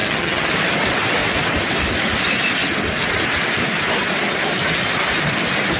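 A car's road noise on a wet road: a steady rushing hiss of tyres and air, with a low rumble underneath.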